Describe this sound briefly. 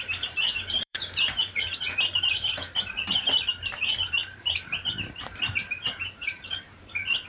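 A brood of young chicks peeping steadily with many short, high chirps while they feed.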